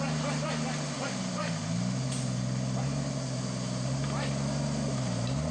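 Off-road 4x4's engine working at crawling speed as it climbs over rocks and logs, the revs dipping about one and a half seconds in, holding lower, then rising again near the end.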